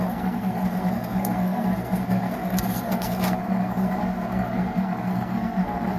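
Steady low hum in the room, with a few faint light clicks near the middle as a small metal spoon is picked up and handled.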